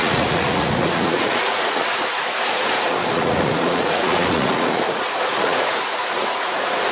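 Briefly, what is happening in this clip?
Wind buffeting the microphone over the steady rush of a motor boat's churning wake at speed.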